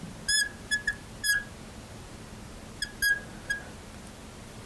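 Marker squeaking on a glass lightboard as words are written: a run of short, high squeaks in the first second and a half, then a few more about three seconds in.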